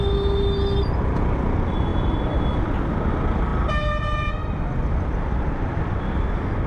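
Heavy road traffic with a steady motorcycle engine rumble, and vehicle horns honking over it: a short horn at the start and a louder, brassy horn blast about four seconds in.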